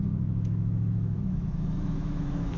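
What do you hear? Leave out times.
Car engine and road noise heard from inside the moving vehicle. The engine note rises several times as it pulls away and accelerates.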